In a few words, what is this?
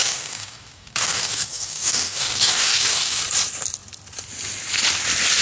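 leaves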